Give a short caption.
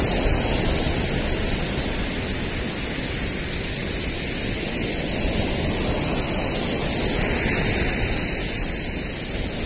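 Ocean surf washing in, mixed with wind buffeting the microphone: a steady rushing noise with no distinct events.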